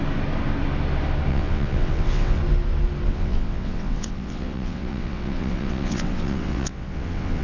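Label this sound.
elevator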